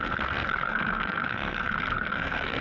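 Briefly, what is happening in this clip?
Steady rolling noise of an e-bike ride on tarmac: tyre noise and wind on the microphone, even and unbroken, with a constant hum in the upper-middle range.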